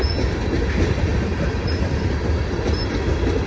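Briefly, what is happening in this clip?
Freight train's tank cars and covered hoppers rolling past, a continuous rumble of steel wheels on rail.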